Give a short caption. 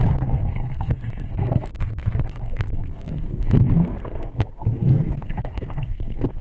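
Seawater sloshing and gurgling around a camera microphone held underwater: a loud, muffled, uneven churning, deep-toned, with irregular surges.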